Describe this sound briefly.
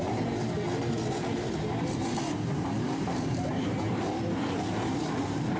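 A field of stock cars, unmodified production cars over 1800 cc, with their engines running and revving together, the pitch wavering up and down throughout.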